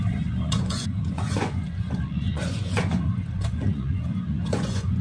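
Metal ladle stirring chicken pieces in masala in an aluminium pot, with scattered scrapes and light knocks against the pot's side, over a steady low hum.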